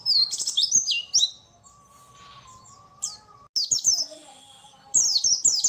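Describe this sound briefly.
White-eye (pleci) giving rapid, high-pitched chirps and twitters in quick bursts, with a couple of short pauses. It is a female white-eye's call, used as a lure to get male white-eyes to answer and sing.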